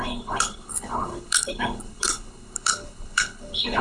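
Five sharp clicks, spaced roughly half a second to a second apart, over faint low speech.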